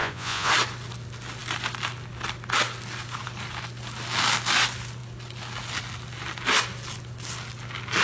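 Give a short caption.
A soap-soaked cellulose scrub sponge with a green scouring pad being squeezed and pulled apart by hand in thick dish-soap suds.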